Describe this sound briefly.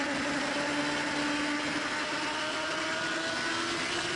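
Sport motorcycle engine at track speed, heard onboard over heavy wind rush: the engine note sags slightly through a corner.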